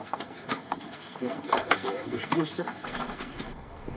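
Cardboard box being opened by hand, its flaps rustling and scraping in a string of small clicks and scuffs over a hiss of cardboard rubbing on cardboard.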